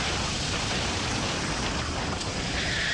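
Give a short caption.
Rental kart's Honda GX390 single-cylinder four-stroke engine running hard, heard onboard with a dense rush of engine and road noise.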